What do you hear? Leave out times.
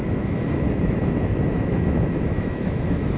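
Kawasaki Ninja 300's parallel-twin engine running at a steady cruise, mixed with a steady rush of wind and road noise.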